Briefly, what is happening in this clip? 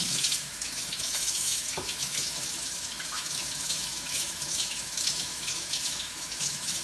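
Kitchen tap running into a sink with a steady hiss of water, likely rinsing produce.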